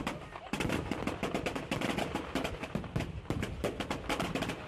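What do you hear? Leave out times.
Fireworks display.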